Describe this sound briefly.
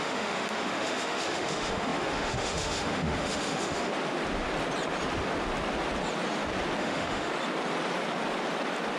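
Fast river current rushing steadily over rocks and through rapids, with a few faint clicks.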